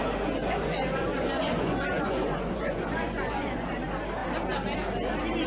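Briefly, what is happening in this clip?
Indistinct chatter of many people talking at once in a large hall, with no single voice standing out.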